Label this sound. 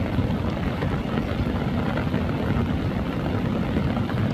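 rain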